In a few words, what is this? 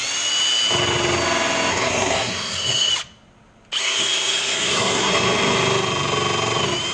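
cordless drill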